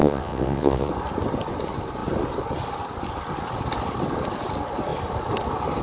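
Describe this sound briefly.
Wind buffeting the microphone of a rider cycling into a strong headwind: a steady, fluttering rumble.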